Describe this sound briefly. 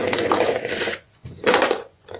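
Whole black olives scooped from a plastic bowl with a plastic scoop and poured into a clear plastic jar, rattling and clattering against the plastic.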